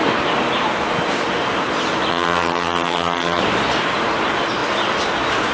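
Steady rushing wind and rolling road noise from a bicycle moving along a paved road, with a few faint light ticks.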